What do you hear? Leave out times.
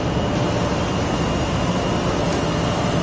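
Salt plant dryer/shaker in operation: loud, steady industrial machine noise with a constant hum and a thin, high whine.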